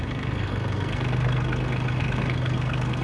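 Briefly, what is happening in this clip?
Kioti compact tractor's diesel engine running.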